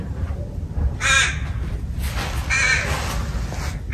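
A crow cawing twice, about a second and a half apart.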